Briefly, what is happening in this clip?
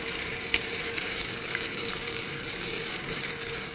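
H0m model train running along its track, heard from a camera riding on a flat wagon: a steady whir of the wheels on the rails and the locomotive's motor.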